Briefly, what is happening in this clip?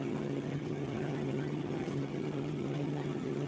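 Steady cabin noise inside an Airbus A320-family airliner during its descent: an even, low drone of the jet engines and the air rushing past the fuselage, heard from a window seat.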